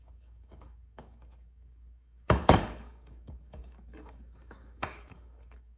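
Plastic right-side service cover of a Can-Am Spyder RT being pulled off by hand: a loud double snap a little under two and a half seconds in as its latches let go, another sharp snap about four and a half seconds in, with light plastic taps and clicks between.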